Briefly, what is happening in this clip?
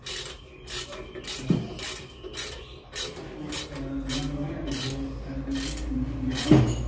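Hand tool scraping and knocking at a plaster wall, digging out a channel: irregular sharp clicks and scrapes.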